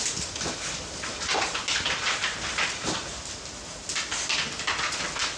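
Doberman pinscher puppies playing and scuffling over a fabric toy: an irregular patter of small paws and claws on carpet and a rug, with scrabbling and rustling.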